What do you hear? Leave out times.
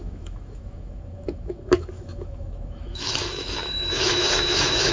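A few light handling clicks.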